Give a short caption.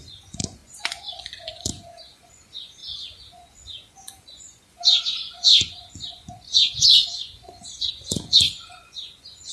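Small birds chirping: short, high chirps coming in scattered clusters, with a few soft knocks among them.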